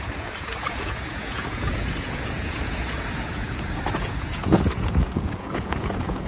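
Steady rushing hiss of a bicycle rolling along a wet path, tyre noise mixed with air moving past the microphone, with a few small knocks and rattles about four and a half seconds in.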